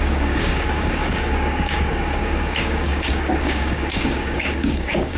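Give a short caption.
Close-up eating sounds: irregular wet clicks and smacks of chewing and of fingers picking meat off roasted buffalo bones.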